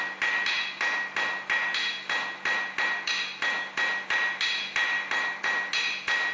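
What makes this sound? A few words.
hammer on anvil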